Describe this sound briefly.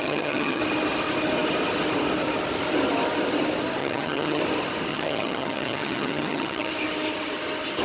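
Paris Métro MF01 train on Line 5 pulling into a station and braking to a stop: steady running noise with a whine and squealing steel wheels.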